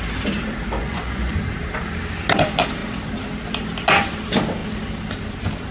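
Flat-pack IKEA furniture being assembled by hand: a few sharp knocks and clicks of a screwdriver and metal fittings against the laminated panels, the loudest about two and three and a half seconds in.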